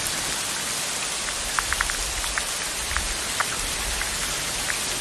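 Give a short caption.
Steady rain, a continuous even hiss with scattered droplet ticks.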